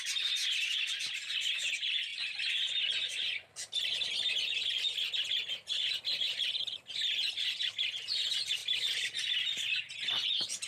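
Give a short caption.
A flock of budgerigars chattering, many quick overlapping chirps at once.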